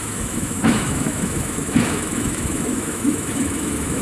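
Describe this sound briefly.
Class 810 diesel railbus approaching slowly.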